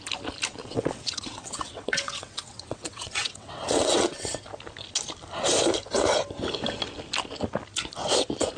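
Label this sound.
noodle slurping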